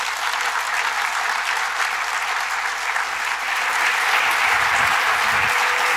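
Audience applauding, a dense steady clatter of many hands clapping that grows slightly louder past the middle.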